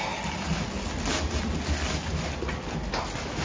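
Clear plastic poly bag crinkling and rustling as it is pulled open by hand, with scattered small crackles, over a steady low hum.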